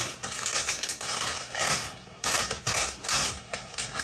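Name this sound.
crisp packet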